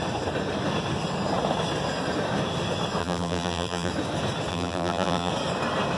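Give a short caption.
Freight train cars rolling past at close range: the steady, continuous noise of steel wheels running on the rails.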